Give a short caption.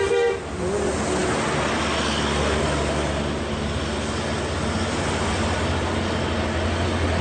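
Large buses and a Hino truck driving past on a wet road, engines running and tyres hissing on the wet surface.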